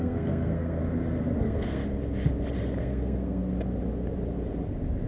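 Motorboat engine droning steadily across the water, with a few faint brief rustles about two seconds in.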